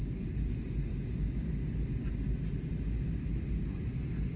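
Steady low rumble of a jet airliner's cabin in flight: engine and airflow noise heard from a window seat, with a faint high whine above it.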